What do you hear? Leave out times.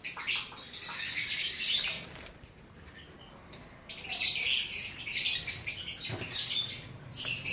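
Plastic fabric-softener sachet crinkling loudly in repeated bursts as it is handled and cut open with scissors.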